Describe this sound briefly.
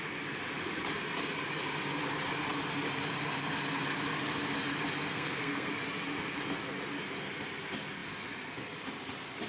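KiHa 32 single-car diesel railcar moving slowly through station tracks.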